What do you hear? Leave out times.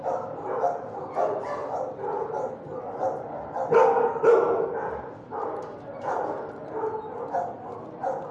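Dogs barking repeatedly in a shelter kennel, with some yips, the barks dense and overlapping and loudest in several surges.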